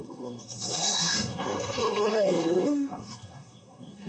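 A goat bleating: one long call that wavers up and down in pitch, starting about one and a half seconds in. A short rasping noise comes just before it.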